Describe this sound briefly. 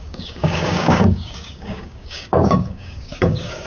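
A wooden cutting board and a glass bowl being handled, with several knocks.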